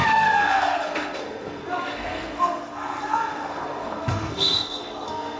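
Indoor five-a-side football: a player's long shout falling in pitch at the start, then a ball being kicked with a dull thud about four seconds in, followed at once by a short, high, steady whistle-like tone, over a faint steady hum.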